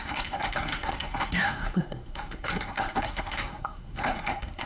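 A kitten clawing at the sisal rope of a cat-tower post: a fast run of scratchy clicks and scrapes, louder about one and a half seconds in.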